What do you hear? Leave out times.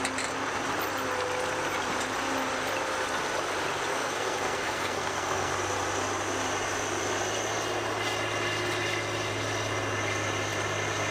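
Heavy excavator's diesel engine running steadily under load as it works broken rock.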